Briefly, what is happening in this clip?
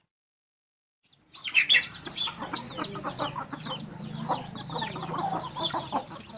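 Backyard flock of desi chickens clucking, with chicks peeping nonstop in short, high, falling chirps.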